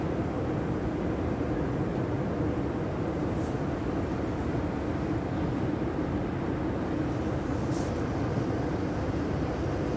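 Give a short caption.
Long, deep metro escalator running: a steady, unbroken mechanical drone and rumble.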